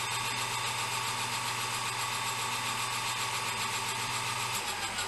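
Metal lathe running while facing a brass workpiece: a steady motor hum with a fine hiss above it. The low hum drops a little about four and a half seconds in.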